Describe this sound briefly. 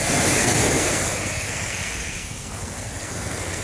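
Small waves breaking and washing up on a sandy, shelly shore.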